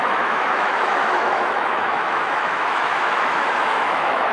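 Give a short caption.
Passing road traffic.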